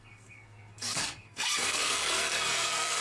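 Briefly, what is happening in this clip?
Cordless screw gun driving deck screws to fasten aluminum angle rails onto plywood.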